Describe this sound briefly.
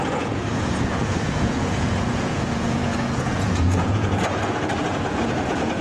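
Cat 340SB demolition excavator running while its Cat MP 345 multi-processor jaws crush concrete: continuous crackling and crunching of breaking concrete and rubble over the machine's engine.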